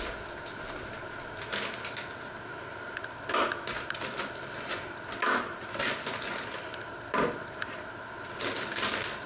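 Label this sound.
food on tray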